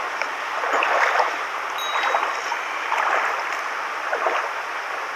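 Clear mountain stream rushing over a stony riffle. A louder swish of water comes about every second and a bit, four times, as of feet wading through the shallows.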